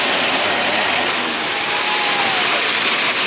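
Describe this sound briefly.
Cars driving around the vertical wooden wall of a wall-of-death drum: a continuous loud rumble of engines and tyres on the wooden planks.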